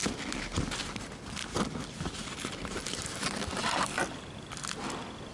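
Handling noise from a black Nike Special Field Air Force 1 high-top sneaker being turned in the hands close to the microphone: scattered rustles, crinkles and soft clicks of the shoe's material and laces, busiest about four seconds in.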